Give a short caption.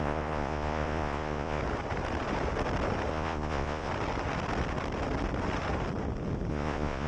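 Wind buffeting the microphone of a rider on a Kawasaki Ninja 300 moving at road speed, a loud steady rush that covers the motorcycle's parallel-twin engine running beneath it.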